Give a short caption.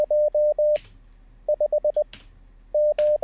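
Morse code practice audio: a single steady mid-pitched tone keyed into dots and dashes, each letter sent at 20 words per minute with long gaps between letters (Farnsworth spacing). Computer keyboard keys click in between as the letters are typed in.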